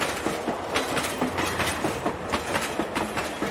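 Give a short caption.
Train wheels clattering over rail joints, a dense, steady run of clicks over a rolling rumble.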